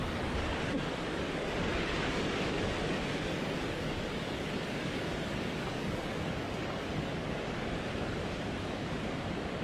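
Steady rush of flowing river water, an even hiss with no breaks. One brief tick about half a second in.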